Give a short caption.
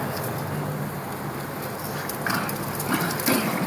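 Small dogs play-fighting.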